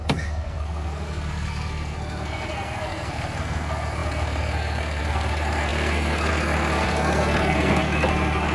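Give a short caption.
2004 Dodge Ram 3500's 5.9 Cummins 24-valve turbo-diesel inline-six idling steadily.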